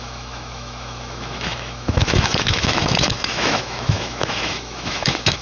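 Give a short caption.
A kitten batting and biting at a camcorder's lens cap right against the microphone: a few faint clicks.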